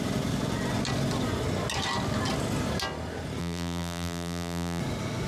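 Motor-driven stirrer churning peanuts in thick hot jaggery in a large iron wok, running steadily with a low hum. A metal spatula scrapes and clatters against the pan a few times in the first three seconds.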